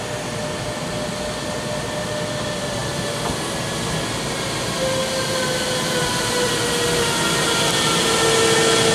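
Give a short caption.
Bombardier Traxx class 185 electric locomotive running light at low speed toward and past the listener.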